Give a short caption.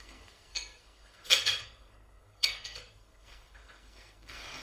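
Cutlery clinking and scraping on plates during a meal.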